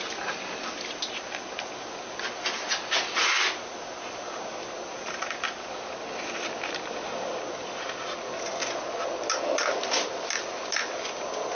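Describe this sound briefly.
Kitchen scissors snipping through a flounder's soft fin along the edge of the fish.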